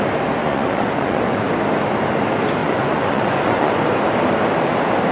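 Jet noise from an Airbus A330-200 (Rolls-Royce Trent 700 engines) on its landing roll just after touchdown, heard from a distance as a steady rush.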